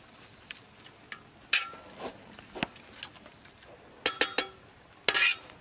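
Scattered clinks of metal cookware being handled at the stove: a few sharp knocks, a quick cluster of ringing clinks about four seconds in, and a louder scrape near the end.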